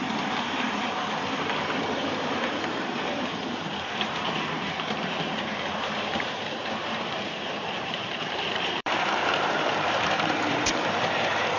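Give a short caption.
Model railway train (model steam locomotive hauling coaches) running along the track: a steady rolling rattle of wheels on rail with motor hum.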